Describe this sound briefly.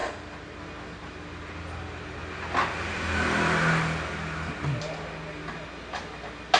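Workshop background noise with a few sharp clicks and knocks.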